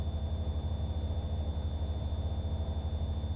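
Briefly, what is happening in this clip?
Steady drone of a Cessna 172 Skyhawk's piston engine and fixed-pitch propeller in cruise, heard inside the cockpit.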